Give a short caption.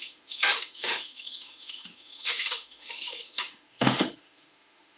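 A large stockpot of seafood-boil water boiling under its lid, a steady bubbling hiss with a faint hum beneath. A few sharp knocks cut through.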